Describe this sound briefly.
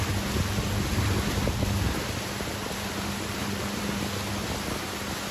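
Motorboat engine running at a steady, loud drone under load while towing a tube, over the rush of wind and churning wake water.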